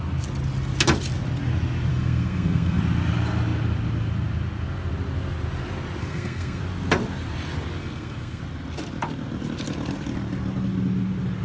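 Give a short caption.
Isuzu Panther diesel engine idling steadily.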